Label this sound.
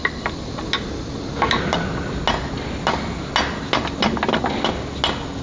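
hammer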